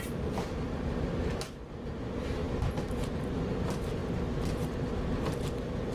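A pizza being cut in its cardboard box with a long straight knife blade: a few sharp knocks and clicks as the blade is pressed down through the crust, the loudest about three seconds in, over a steady hum of kitchen machinery.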